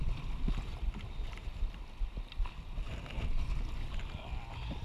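Rapids rushing and splashing around an open canoe as it is paddled through whitewater, with wind rumbling on the microphone.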